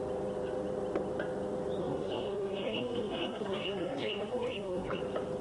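Small birds chirping in quick repeated hooked notes, over a steady hum, with a couple of light clicks.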